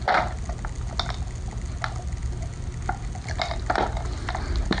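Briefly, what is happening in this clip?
A dog nosing at a plastic treat-puzzle toy, spinning its plastic cups: irregular clicks and knocks of plastic, with wet licking sounds between them.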